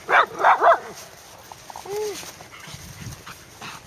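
Small dogs barking: three sharp, loud barks in quick succession about half a second in, from toy poodles meeting another small dog.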